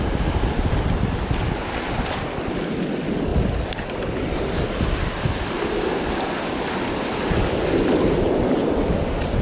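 Sea surf breaking and washing ashore, with wind buffeting the microphone; a wave's wash swells loudest about five and a half to eight and a half seconds in.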